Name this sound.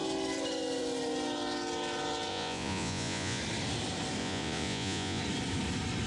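freight train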